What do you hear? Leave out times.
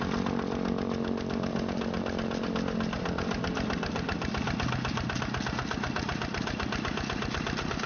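Quick G1000 walking hand tractor's single-cylinder Yanmar diesel engine running steadily under load while plowing, a fast, even chugging of firing strokes.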